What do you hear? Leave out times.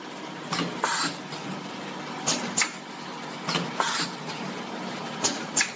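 Pneumatically driven horizontal sachet packing machine running.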